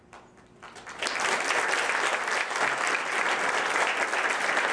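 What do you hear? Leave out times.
An audience applauding.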